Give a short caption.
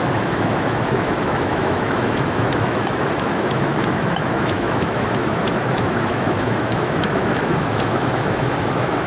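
River water flowing steadily over a stony bed.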